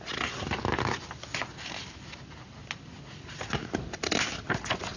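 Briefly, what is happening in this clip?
Pages of a hardback picture book being flipped and the book handled.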